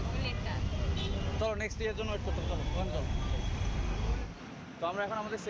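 Busy street traffic with a heavy low rumble and voices talking over it; the rumble cuts off suddenly near the end, leaving a man's voice.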